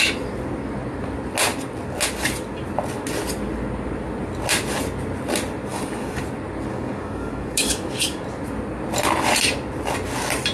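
Knife cutting cauliflower florets into small pieces on a steel plate: the blade knocks and clicks irregularly against the metal, a dozen or so sharp ticks, some in quick pairs.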